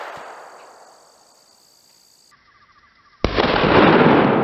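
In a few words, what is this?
rifle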